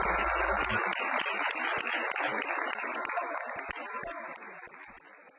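Audience applauding, with distinct individual claps, the applause fading away to silence near the end.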